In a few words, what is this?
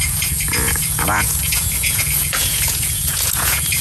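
voice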